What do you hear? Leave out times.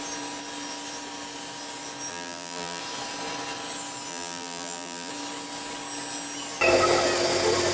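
Workshop grinding machinery running steadily: an even hiss with a constant hum.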